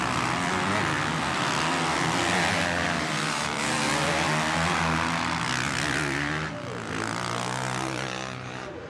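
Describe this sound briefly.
Several motocross bikes racing, their engines revving up and down as they pass one after another.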